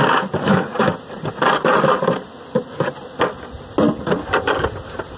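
Irregular bursts of rustling and a few sharp knocks as a man handles and sits down on a plastic bucket, with honeybees buzzing around the hives.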